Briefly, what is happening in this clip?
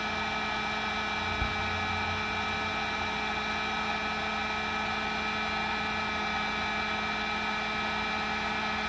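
Electric heat gun running steadily, its fan motor whining with a low hum underneath.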